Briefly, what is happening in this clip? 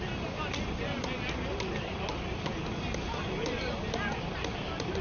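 Background voices talking faintly over steady outdoor noise, with scattered sharp clicks and knocks throughout.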